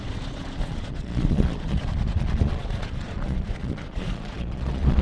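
Wind buffeting the microphone, a rough, uneven rumble that swells in a gust about four and a half seconds in.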